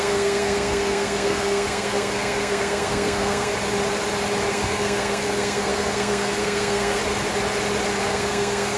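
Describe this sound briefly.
Horizontal directional drilling rig running: a steady engine and hydraulic hum with held whining tones.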